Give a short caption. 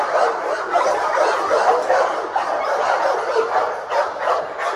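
Many kennel dogs barking and yipping at once in a continuous din.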